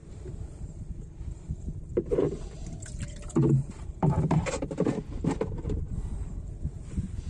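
A run of hard knocks and thumps on a small wooden fishing boat, bunched in the middle, the loudest two about a second apart, over a low steady rumble.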